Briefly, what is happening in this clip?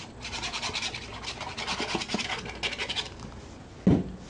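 Paper being handled off to the side: several bursts of scratchy rustling as sheets slide and rub.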